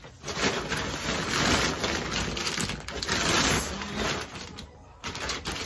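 Plastic bags rustling and crinkling as a bag of garden soil is pulled out of a plastic tote bag, with a short pause a little after halfway.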